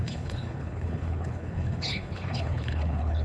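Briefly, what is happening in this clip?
Sparrows chirping: a handful of short, high chirps spread through, with a few faint clicks, over a steady low rumble.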